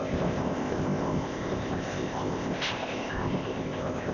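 Narrow-gauge train rolling along the track, heard from aboard: a steady rumble and clatter of the coaches' wheels on the rails.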